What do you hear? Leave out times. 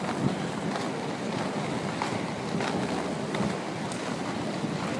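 Steady rushing noise of wind over the microphone mixed with the rolling of inline skate wheels on asphalt, with a couple of brief sharp clicks.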